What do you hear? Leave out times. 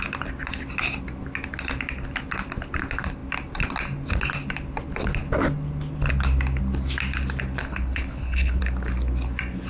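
Segmented plastic slug fidget toy being bent and twisted close to the microphones, its jointed segments making rapid, irregular small clicks and crackles.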